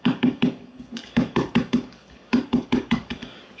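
Hard-boiled chicken eggs tapped against a hard surface to crack their shells: a quick run of sharp taps and knocks, about five or six a second, in short bursts.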